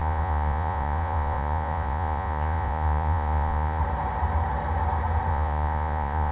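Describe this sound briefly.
Steady in-flight cabin noise of an Airbus A319: a deep, even rumble of the jet engines and rushing air heard through the cabin wall, unchanging throughout.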